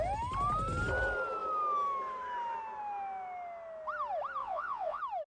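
Police siren wail winding up over the last beats of a drum and bass track, then sliding slowly down in pitch. It then switches to a fast yelp of about three sweeps a second before cutting off abruptly.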